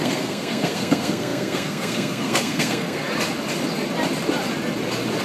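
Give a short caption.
Yangon Circular Railway passenger train running along the track, heard from inside the coach through an open window: a steady rumble with scattered, irregular knocks and clacks from the wheels and coach.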